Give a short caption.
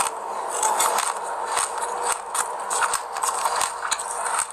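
Close-miked chewing of a mouthful of raw sesame seeds: a dense, crisp crackle of many tiny crunches.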